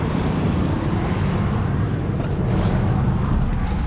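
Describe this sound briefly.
Busy road traffic noise, a loud steady rush.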